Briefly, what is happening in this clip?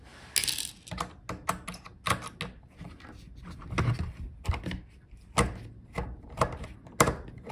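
Irregular small metallic clicks and taps of a precision screwdriver working the screws out of a laptop's display hinges, with a few louder knocks from handling the laptop on the table.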